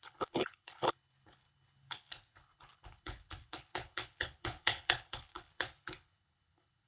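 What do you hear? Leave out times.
A bare hand squelching and squeezing eggs into a soft butter, sugar and oil mixture in a glass bowl.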